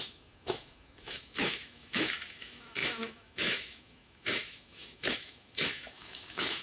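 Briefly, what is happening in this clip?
Bamboo being struck with a hand tool.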